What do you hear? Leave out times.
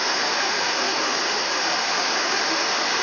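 Steady, even hiss inside a car moving slowly in traffic, strongest in the upper range, with no engine note standing out.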